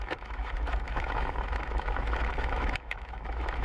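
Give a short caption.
Mountain bike riding fast over a rocky gravel trail: wind rumbling on the action camera's microphone, with tyres crunching over stones and the bike clattering.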